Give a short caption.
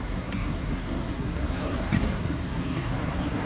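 Plastic cable ties being threaded and pulled tight around a bonsai trunk.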